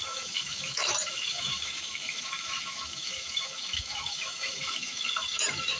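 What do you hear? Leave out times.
Sliced onions sizzling in hot oil in an aluminium pot, the sizzle slowly fading, with a few sharp clicks of a metal spoon against the pot and plate.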